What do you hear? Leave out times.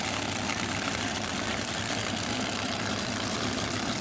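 Supercharged, nitromethane-burning fuel altered drag car engines running steadily at idle, loud throughout.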